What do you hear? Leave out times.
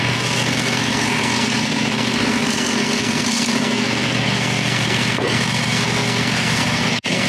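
Engine of a Frontier OS35 portable band sawmill running steadily.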